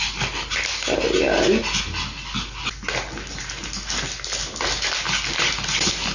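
Pomeranians panting and whining excitedly while begging for a dental chew held above them, with one short wavering whine about a second in. Short crackles and clicks run through it.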